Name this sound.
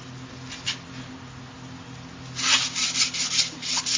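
sandpaper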